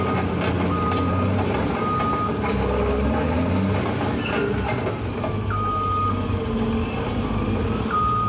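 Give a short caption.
Caterpillar D7R crawler bulldozer's diesel engine running under load, its pitch rising and falling as it works.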